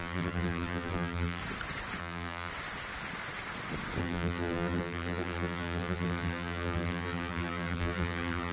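Heavy monsoon rain pouring steadily, with a gusty low rumble of wind on the microphone that eases for a moment about one and a half to three and a half seconds in.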